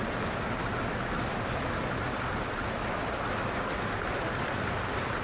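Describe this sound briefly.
Steady rain falling, an even patter with a few single louder drops standing out.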